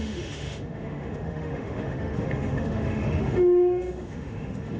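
Scania L94UB single-decker bus under way, its 9-litre five-cylinder diesel running steadily and heard from inside the saloon. A hiss of air fades out in the first second, and a short tonal toot, the loudest sound, comes about three and a half seconds in.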